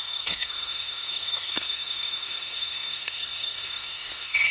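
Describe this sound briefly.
Samsung microwave oven running.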